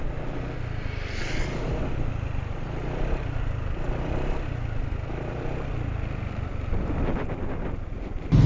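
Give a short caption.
Motorcycle engine running while riding, with road and wind noise, rising in pitch a few times as the throttle opens.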